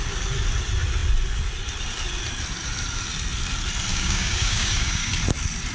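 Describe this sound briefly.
Battery-powered Plarail toy train (Shonan-Shinjuku Line set) running along plastic track.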